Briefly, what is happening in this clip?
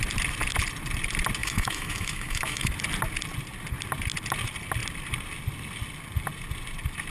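Mountain bike rolling over rough, rocky dirt singletrack: a continuous rumble of tyres on gravel, with the frame and components knocking and rattling over each bump.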